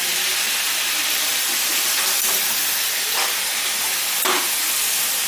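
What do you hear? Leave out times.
Cut bottle gourd sizzling in a pan of hot oil and spice paste as it is stirred with a spatula.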